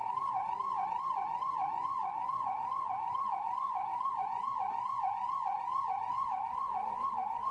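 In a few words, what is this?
ambulance siren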